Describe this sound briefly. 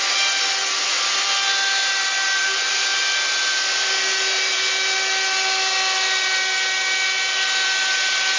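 Plunge router running at high speed while cutting a rebate groove along a hardwood frame, with a dust extractor drawing through its hose. The steady motor whine dips slightly in pitch as the bit takes the cut.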